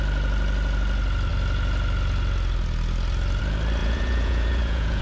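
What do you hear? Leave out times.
Air-cooled 2332cc Volkswagen flat-four in a 1967 Beetle idling steadily.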